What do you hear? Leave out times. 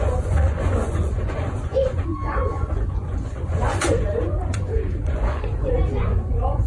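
Kittens mewing faintly and repeatedly while they feed.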